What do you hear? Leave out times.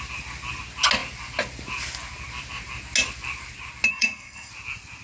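Spanner and metal parts clinking against a hand tractor's exhaust pipe and muffler as they are fitted.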